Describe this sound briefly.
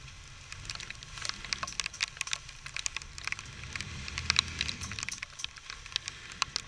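Rain and spray pattering on the camera as irregular crackling taps, over a steady low rumble of wind and the boat running through rough water.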